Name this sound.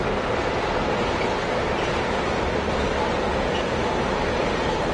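freight train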